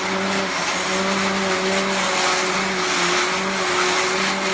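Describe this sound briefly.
Combat robot's belt-driven spinning weapon, powered by a brushless outrunner motor at about half throttle, running with a steady whine while the robot's geared drive motors move it around. The whine sags slightly now and then.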